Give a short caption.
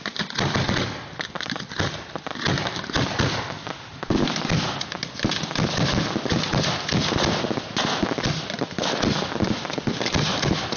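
Grand-finale fireworks mortars firing close by: a dense, rapid barrage of launch thumps and aerial shell bursts.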